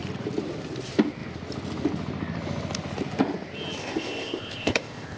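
Town street noise: a steady hum of traffic with scattered knocks and clicks, and a steady high-pitched tone for about a second near the end.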